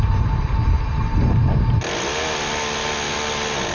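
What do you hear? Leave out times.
A low rumble with a steady hum.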